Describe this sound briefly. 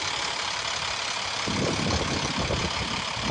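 2010 International 7400 garbage truck's diesel engine idling steadily.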